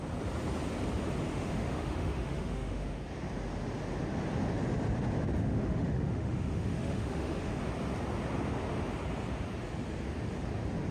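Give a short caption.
Steady rushing noise of wind buffeting the microphone, mixed with sea surf, swelling slightly a few times.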